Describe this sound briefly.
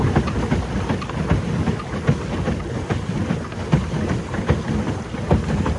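Pedal boat under way: steady splashing and churning of water with a low rumble underneath and many small irregular splashes.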